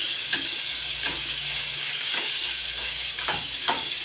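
Ginger sizzling in hot oil in a frying pan, a steady hiss, with a spatula scraping and tapping the pan several times as it is stirred.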